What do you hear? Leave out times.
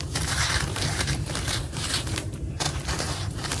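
Gritty charcoal lumps crushed and crumbled between bare hands: a dense, irregular run of crunching and crackling as grit and fragments break off and fall onto the pile, with an occasional sharper snap.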